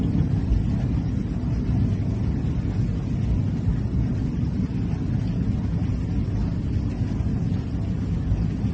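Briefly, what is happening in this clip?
A steady low rumbling noise that wavers in level throughout, with no distinct events.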